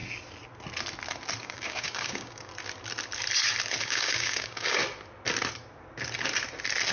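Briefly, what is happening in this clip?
Crinkling of a silver foil trading-card sachet as it is opened and crumpled by hand, among the shuffling of cards.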